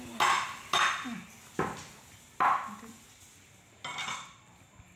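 A round plastic lid used as a puppy's food dish knocking and clattering four times in quick succession as it is jostled during feeding, then a softer scrape about four seconds in.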